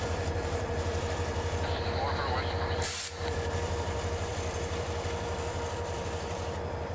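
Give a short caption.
CSX GP40-2 diesel-electric locomotive.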